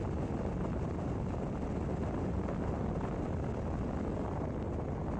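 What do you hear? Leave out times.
Bajaj Dominar 400's single-cylinder engine cruising at about 100 km/h, buried under heavy wind rush on the microphone; a steady, unbroken noise.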